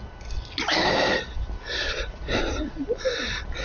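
A person's breathy huffs close to the microphone, short unvoiced bursts coming about once a second, the loudest one about a second in just after a sharp click.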